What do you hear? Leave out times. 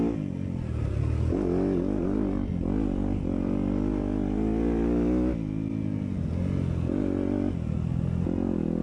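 A 250cc four-stroke single-cylinder motocross bike engine revving hard under load.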